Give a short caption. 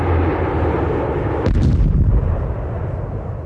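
A long rumbling, explosion-like blast that fades in.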